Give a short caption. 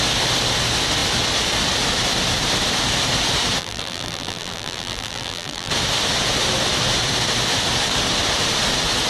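Large indoor fountain's tall vertical water jet falling back into its basin.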